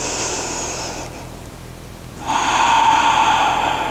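A woman breathing audibly while holding a yoga pose: two long breaths, a softer one at the start and a louder one beginning about two and a half seconds in.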